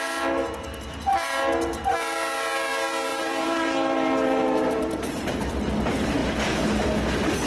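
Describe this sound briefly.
Two EMD GP35 diesel locomotives blow their air horn in two long chords.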